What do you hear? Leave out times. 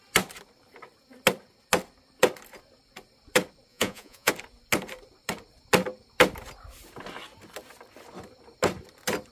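Heavy cleaver chopping into a green bamboo pole on a wooden block.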